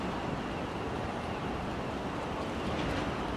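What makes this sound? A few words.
traffic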